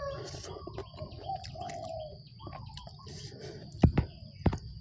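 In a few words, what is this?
rooster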